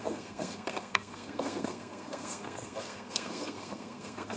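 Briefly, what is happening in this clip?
Three-week-old Great Pyrenees puppies suckling from their mother, with many small wet clicks and faint squeaks, while the mother dog pants steadily.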